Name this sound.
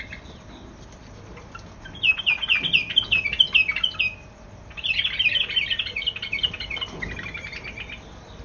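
birds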